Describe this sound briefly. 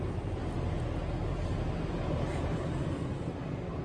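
Touchless automatic car wash running, heard from inside the car.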